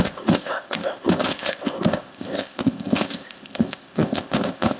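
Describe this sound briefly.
Runny, jiggly homemade slime being squeezed, pulled and slapped by hand on a tabletop.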